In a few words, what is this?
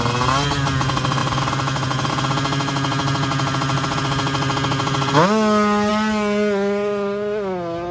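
motorcycle engine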